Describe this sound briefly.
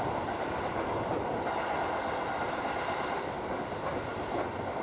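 Seibu 3000 series electric train running at speed, heard from inside the front car: a steady rumble of wheels on rail with a constant hum, and now and then the click of a rail joint.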